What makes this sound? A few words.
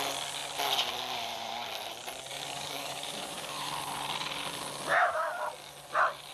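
string trimmer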